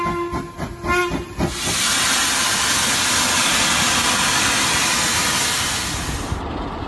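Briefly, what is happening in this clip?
A steam locomotive's whistle sounds in a few short blasts.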